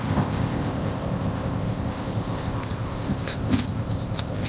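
Insects chirping outdoors in a steady, high-pitched drone, with a few faint short rustles or clicks in the second half, like pages being turned.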